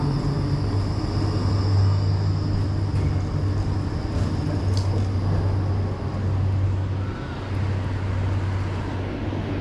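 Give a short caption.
Articulated electric tram passing close by.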